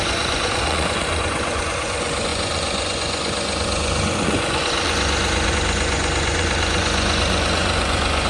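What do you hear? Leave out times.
New Holland 3630 tractor's diesel engine running steadily.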